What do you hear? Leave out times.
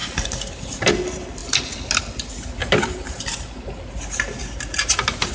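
Irregular clicks, taps and knocks of a Toshiba Satellite C660 laptop motherboard being lifted out of its plastic base and shifted around the chassis.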